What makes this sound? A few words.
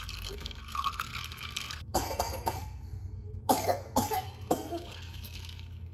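straw in glass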